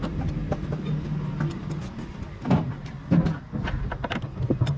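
Clicks, knocks and two louder thumps about two and a half seconds in, from hand work with tools on a car's interior floor and trim, over a steady low hum.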